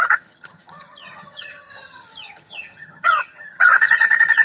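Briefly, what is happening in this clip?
White-crested laughingthrush calling.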